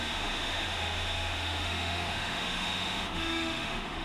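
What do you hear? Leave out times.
Hobby stock race car's engine running hard under racing load, heard from inside the car's cabin.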